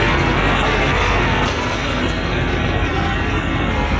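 Steady loud roar of a large fire scene, with a low hum running underneath. A single sharp crack about one and a half seconds in, after which the noise settles slightly lower.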